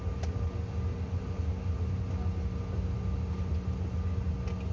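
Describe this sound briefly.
Cabin noise inside a CRJ900 regional jet taxiing: a steady low rumble with a steady hum and whine from its rear-mounted General Electric CF34 turbofans at low power.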